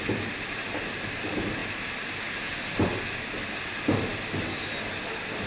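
Wrestlers' strikes landing in the ring: four short sharp impacts, the loudest about three and four seconds in, over a steady hiss of hall noise.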